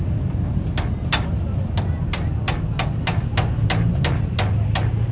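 Hammer striking metal in a steady rhythm, about three ringing blows a second, starting about a second in. A low steady hum runs underneath.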